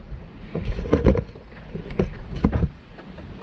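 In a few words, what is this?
footsteps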